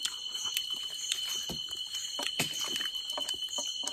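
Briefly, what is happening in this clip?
Steady high-pitched trilling of night insects, with scattered sharp clicks and rustles of dry leaves and bamboo being handled.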